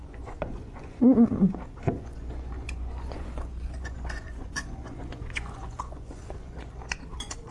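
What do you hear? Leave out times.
Close-up chewing and biting of pork sausage, with many small mouth clicks.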